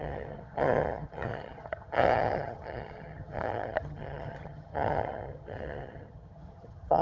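A man panting hard while running on foot, one heavy breath roughly every second, with a louder voiced gasp near the end.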